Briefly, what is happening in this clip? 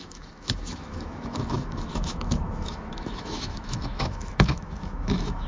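Razor blade scraping an old gasket, stuck down with adhesive, off the metal face of an outboard fuel lift pump housing, in repeated short irregular strokes.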